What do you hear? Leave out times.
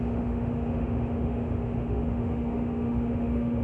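Steady mechanical hum with a constant low tone and a faint hiss, unchanging throughout.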